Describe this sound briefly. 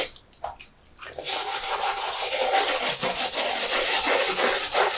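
Soft-bristled brush scrubbing the leather upper of a painted sneaker with soapy water, in quick back-and-forth strokes.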